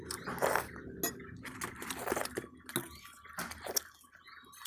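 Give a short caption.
Eating sounds: steel spoons clinking and scraping against steel bowls, with chewing, heard as scattered clicks and knocks.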